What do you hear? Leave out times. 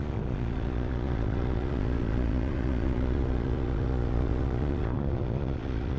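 Bajaj Pulsar 200NS single-cylinder engine running steadily at cruising speed.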